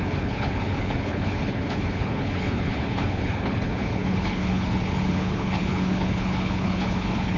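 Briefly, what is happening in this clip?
Cessna 150's four-cylinder Continental O-200 engine and propeller droning steadily in cruise flight, heard from inside the cockpit.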